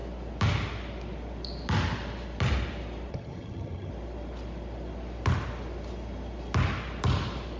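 Basketball bouncing on a hardwood gym floor: six sharp bounces with uneven gaps, some in close pairs, each ringing briefly in the large gym.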